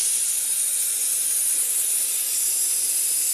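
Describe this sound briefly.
Steam cleaner jetting hot steam into a car's air-conditioning ducts.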